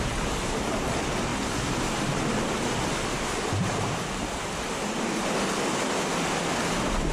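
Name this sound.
sea waves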